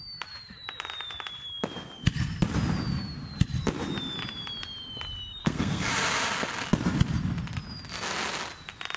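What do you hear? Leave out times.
Fireworks display: aerial shells bursting one after another at irregular intervals, each a sharp bang with a rumbling echo.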